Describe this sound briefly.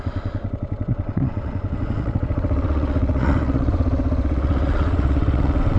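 Kawasaki KLR 650's single-cylinder engine idling with a pulsing beat.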